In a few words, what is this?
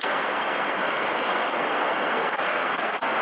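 ambient noise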